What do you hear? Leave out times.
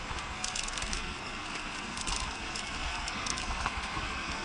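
Mountain bike ridden at speed along a dirt path: steady crunching tyre noise with a continuous rattle and many small clicks and knocks as it goes over bumps.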